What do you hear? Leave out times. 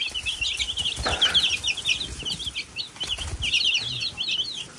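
A crowd of baby chicks peeping without a break, many short high cheeps overlapping.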